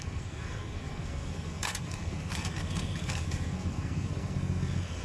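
Steady low rumble of road traffic, with a few short sharp clicks, the loudest about one and a half seconds in.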